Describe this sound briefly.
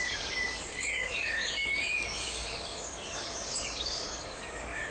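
Several wild songbirds singing and calling in the surrounding trees: a steady mix of short chirps and quick trills.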